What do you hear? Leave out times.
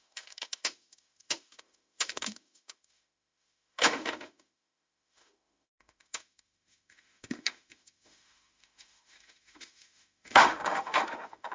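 Bamboo poles knocking and clattering: irregular sharp wooden knocks of a wooden club on a bamboo pole and of poles striking each other as they are handled.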